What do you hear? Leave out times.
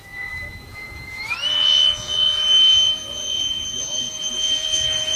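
Electric ducted fan of a model Eurofighter jet (Turbofan 4090 fan on a Neu 1527 motor) whining in flight.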